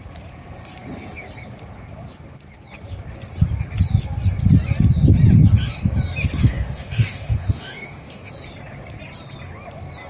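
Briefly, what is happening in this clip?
Many small birds chirping and calling over a steady, high, pulsing insect trill.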